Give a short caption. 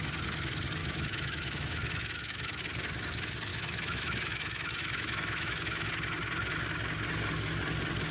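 Diesel locomotives at the head of a train approaching, their engines running with a low rumble that grows steadily louder as they draw near.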